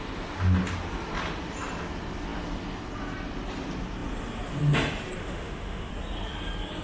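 Steady low machinery rumble inside a ferry's passenger deck, with a short thump about half a second in and another, sharper knock about four and a half seconds in.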